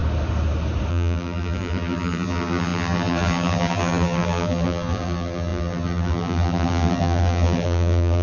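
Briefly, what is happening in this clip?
A line of buses driving past one after another, engine hum and tyre noise swelling and fading as each one goes by.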